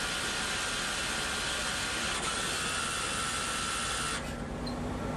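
Citizen L20X Swiss-type CNC lathe cutting a brass part: a steady hiss with a thin high whine. About four seconds in, the hiss drops away suddenly, leaving a lower hum.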